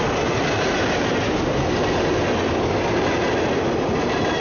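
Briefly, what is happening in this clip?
Freight cars of a Norfolk Southern mixed freight train rolling past close by: steel wheels running over the rails in a steady, loud clatter, with a thin high squeal coming and going.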